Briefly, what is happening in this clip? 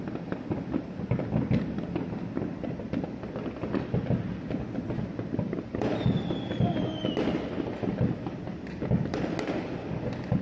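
Aerial fireworks display: a continuous barrage of booms and crackling bursts overlapping one another.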